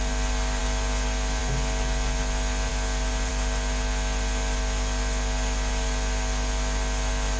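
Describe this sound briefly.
Steady electrical mains hum with faint hiss on the narration microphone's line, no speech.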